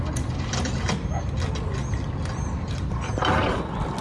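Light metal clicks and clinks of climbing safety gear (carabiners and lanyards on steel cables), with one sharp clank about three and a half seconds in.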